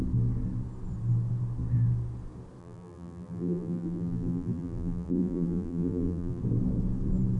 slagbaum made from long metallic pipe. small microphones places inside. mild wind.
Utenos apskritis, Lietuva